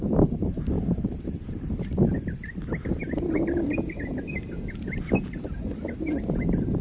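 Footsteps of someone walking on a paved road, heard as irregular low thumps. From about two seconds in, a bird calls a quick run of short, high chirps that continue to the end.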